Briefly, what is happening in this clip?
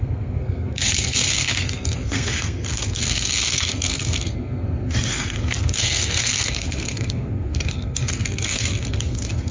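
Dry birdseed rustling in several bursts as it is scooped by hand from a plastic tub and pressed onto a peanut-butter-coated cardboard tube.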